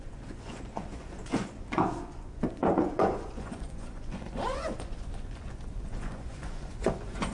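A backpack being handled: a few sharp knocks as it is set down on a small wooden table, then its zipper pulled open in short strokes.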